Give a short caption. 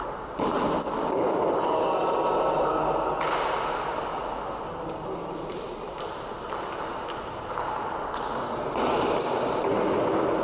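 Table tennis ball clicking off paddles and the table in two short rallies.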